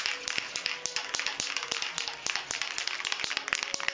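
Aerosol spray paint can being shaken, its mixing ball rattling in quick, irregular clicks over a light hiss.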